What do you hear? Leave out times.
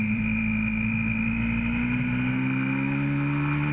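YCF 125cc four-stroke single-cylinder pit bike engine heard from on board, running hard around a circuit. Its pitch swings up and down over and over as the rider accelerates out of corners and rolls off into them.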